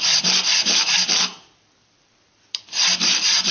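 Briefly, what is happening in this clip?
Flat hand file rasping back and forth across the cracked edge of a cast alloy cylinder-head plate clamped in a vise, dressing the damaged corner.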